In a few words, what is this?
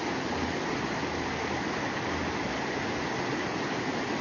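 stream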